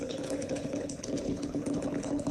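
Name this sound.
water pouring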